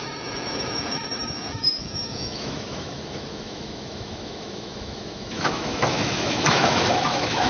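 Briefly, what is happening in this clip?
A train passing on the line.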